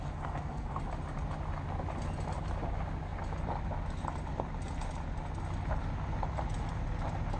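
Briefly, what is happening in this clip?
Pickup truck engine idling.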